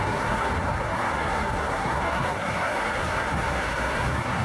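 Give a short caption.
Freight train of intermodal flat wagons loaded with containers and trailers rolling past, a steady rush of wheels on rail.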